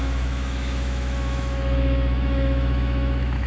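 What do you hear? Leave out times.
Diesel engine of a Caterpillar 317 excavator running steadily under work, with a steady high whine over the low engine drone.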